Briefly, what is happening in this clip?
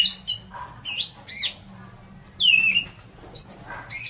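Orange-headed thrush (anis merah) singing loudly.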